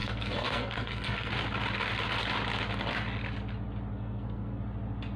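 Shredded parmesan being shaken from its container and sprinkled over the sauce: a rapid, crackly rustling of many small clicks that is busiest for about three seconds and then thins out.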